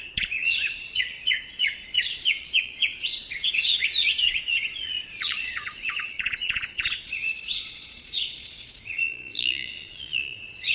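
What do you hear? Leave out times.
Songbirds chirping and trilling: a dense, unbroken run of short high calls and rapid trills.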